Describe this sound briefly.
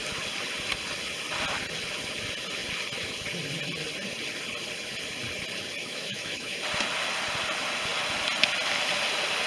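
Small waterfall pouring off a rock ledge and splashing into a shallow pool.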